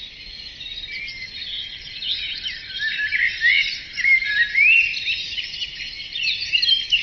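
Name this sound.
birds and crickets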